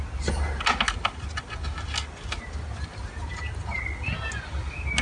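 Small plastic clicks and taps from handling the Ford Focus Mk2 bonnet lock and plugging its wiring connector back on, with a sharp click about half a second in followed by a few lighter ones.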